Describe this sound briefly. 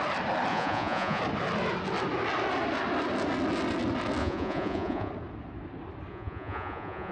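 F-16 Fighting Falcon's single jet engine rumbling as the fighter flies its demonstration routine.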